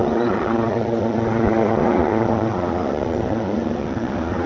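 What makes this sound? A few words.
engine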